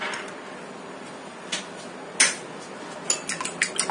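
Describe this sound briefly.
Two eggs being beaten in a bowl: a few scattered knocks of the utensil on the bowl.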